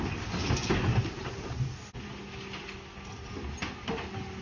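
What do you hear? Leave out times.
Mercedes Econic bin lorry with a Geesink Norba MF300 body running at the kerb.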